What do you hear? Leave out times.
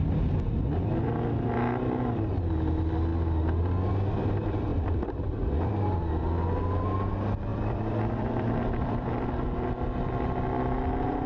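Sport motorcycle engine heard onboard at track speed, its revs climbing and dropping repeatedly through the gears.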